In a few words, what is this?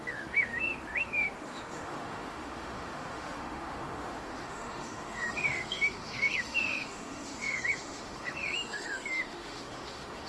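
bird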